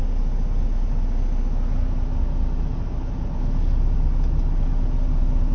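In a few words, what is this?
truck engine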